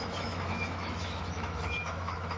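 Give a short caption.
Komatsu crawler bulldozer's diesel engine running steadily.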